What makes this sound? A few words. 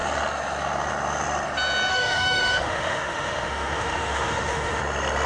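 tractor engine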